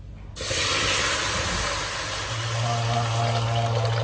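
Water poured in a steady stream into a metal pot of hot fried seasonings on a stove burner. The splashing starts suddenly about half a second in and carries on as the pot fills.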